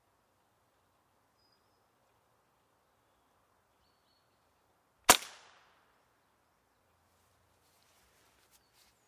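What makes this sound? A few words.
air rifle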